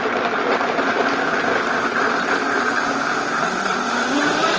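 High-speed blender running, blending whole cashews in water with the sauce ingredients into a smooth cream. It starts suddenly and runs steadily, its pitch rising a little about three and a half seconds in.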